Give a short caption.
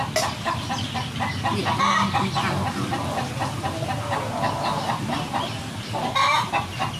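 Chickens clucking.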